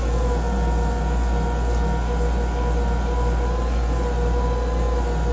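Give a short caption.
Electric leather edge burnisher running with a steady whine while the edge of a leather belt loop is pressed against its spinning grooved drum.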